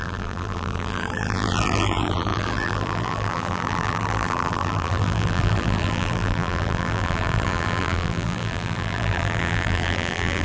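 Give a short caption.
Road traffic: cars and motorcycles passing along the street, engines swelling and fading several times over a continuous rumble.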